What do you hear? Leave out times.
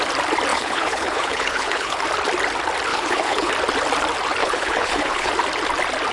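Steady rushing water, an even hiss with no surges or breaks, laid on as a relaxing nature-sound track.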